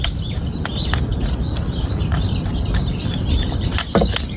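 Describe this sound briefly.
Small birds chirping steadily in the background.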